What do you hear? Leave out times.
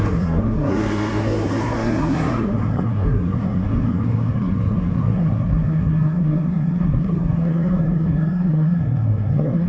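Ford Mustang GT's 5.0 Coyote V8 with a dump exhaust, heard from inside the cabin. It runs at a steady low drone.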